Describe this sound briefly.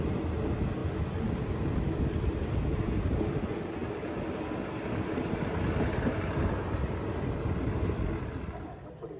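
Passenger train running on the rails.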